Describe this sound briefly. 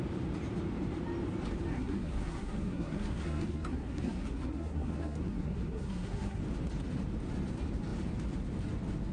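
Steady low rumble inside an Airbus A319 cabin during the landing rollout, the engine noise and the wheels running on the runway, with no change in level.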